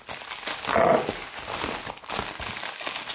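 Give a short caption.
Plastic bubble wrap being cut and pulled open by hand, crinkling and crackling.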